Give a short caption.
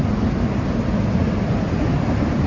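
Water of a rocky hot-spring creek rushing and cascading over boulders and small falls.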